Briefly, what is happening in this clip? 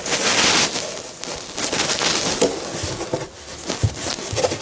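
A fabric-covered cardboard lining panel scraping and rubbing against the lined sides of a wooden trunk as it is pushed down into place by hand, with a few light knocks. The panel is meant to be a tight fit.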